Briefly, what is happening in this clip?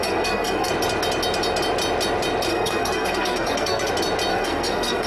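NZR DC class diesel-electric locomotive running steadily as it rolls slowly along station track, its engine giving a dense pitched drone.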